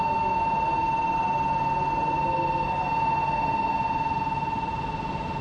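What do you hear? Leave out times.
Station platform warning buzzer sounding one steady, unbroken high tone as an E4 series MAX Toki Shinkansen pulls slowly into the platform.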